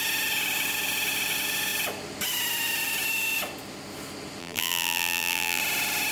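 Pneumatic double-cut sheet-metal shear cutting through a metal sheet: a steady high whine over air hiss. It stops about one and a half seconds in, runs again for about a second, pauses, and starts up once more around four and a half seconds in.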